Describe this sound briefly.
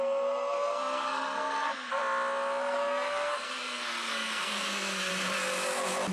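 BMW M3 E30 race car engine revving hard, its pitch climbing through the gears and dropping off under braking, pass after pass through hairpins. The sound breaks abruptly a few times where one pass cuts to the next.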